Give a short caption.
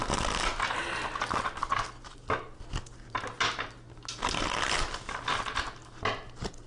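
Tarot cards being shuffled and handled by hand: repeated papery swishes of the deck.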